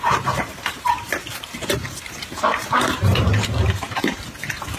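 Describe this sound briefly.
Animals eating chopped vegetables from a metal tray: irregular crunching and clicking of chewing, with a pig giving low grunts a few times.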